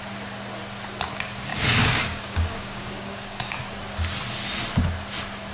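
Computer mouse and keyboard clicks: a few sharp clicks, mostly in quick pairs, with a soft rustle about two seconds in, over a low steady electrical hum.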